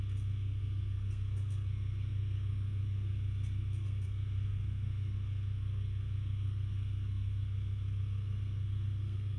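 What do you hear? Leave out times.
GhostBed adjustable bed base's massage motors vibrating with a steady low hum.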